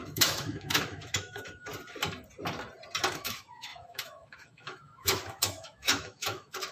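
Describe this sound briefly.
Irregular clicks, knocks and rattles of hardware being handled inside a metal desktop computer case, with cables and parts at the motherboard being worked by hand.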